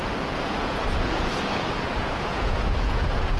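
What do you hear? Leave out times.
Sea waves washing against a concrete tetrapod breakwater in a steady rush, with gusts of wind buffeting the microphone now and then.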